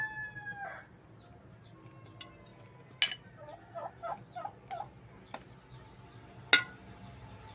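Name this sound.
rooster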